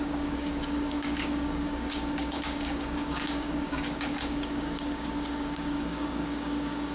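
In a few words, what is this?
computer keyboard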